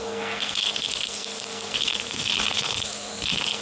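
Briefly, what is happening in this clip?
Vacuum cleaner's hose nozzle sucking pistachio shells, beads and bits of plastic straw off carpet. A steady motor hum runs under it, with repeated bursts of crunching and rattling clicks as debris is pulled up the hose.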